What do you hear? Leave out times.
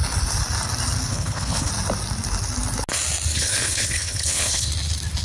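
Marinated chicken sizzling on skewers over hot charcoal, a faint steady hiss with a low rumble beneath.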